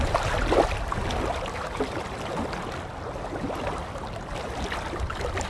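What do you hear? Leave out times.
Heavy rain pouring down.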